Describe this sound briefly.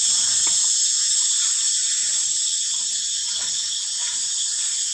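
Steady, high-pitched drone of an insect chorus in the forest.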